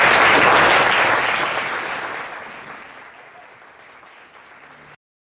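Audience applauding at the end of a spoken-word poem, loudest at the start and fading away over about three seconds.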